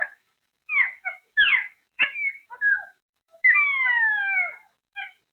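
Alexandrine parakeets giving a string of short calls, most of them falling in pitch, with one longer falling call about three and a half seconds in.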